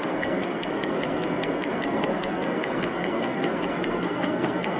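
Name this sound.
timer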